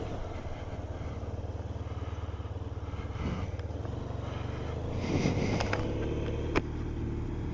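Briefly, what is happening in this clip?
Motorcycle engine running as the bike rides along, its note rising and falling with the throttle.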